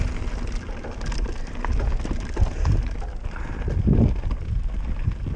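Hardtail mountain bike rolling fast over a loose gravel track: tyre noise on the stones and the bike rattling over small bumps, with heavy wind noise on the microphone.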